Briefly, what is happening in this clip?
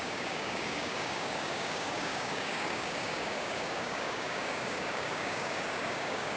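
Låtefossen twin waterfall.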